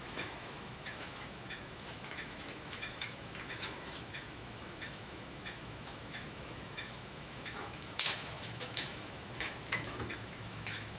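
Wall clock ticking softly and evenly, with a sharp, louder click a little under eight and a half seconds in and a smaller one just after.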